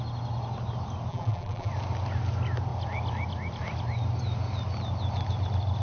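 Wild songbirds singing: a rapid high trill of repeated notes, heard twice, and a short run of five or so rising chirps about two and a half seconds in, over a steady low hum.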